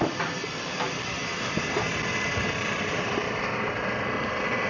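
A steady hiss that grows slightly louder, with a few faint soft knocks.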